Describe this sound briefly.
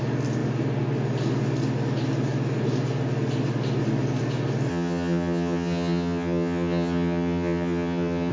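A steady low hum that holds level throughout, with faint scattered small clicks over it.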